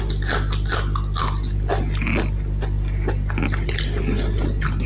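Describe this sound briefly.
Close-miked mouth sounds of a man eating rice and chicken curry.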